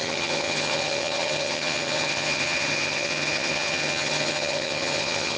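Hoover SmartWash Advanced Pet upright carpet cleaner switched on, its motor winding up over about half a second to a steady whine and then running evenly.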